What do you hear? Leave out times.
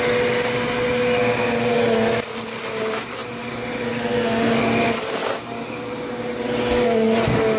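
Upright vacuum cleaner running steadily while it is pushed back and forth over a rug to pick up confetti and paper scraps.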